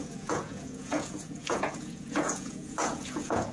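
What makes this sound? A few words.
spoon and pan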